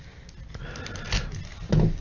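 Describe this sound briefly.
Foil wrapper of a Panini Chronicles baseball card pack being handled and torn open by hand.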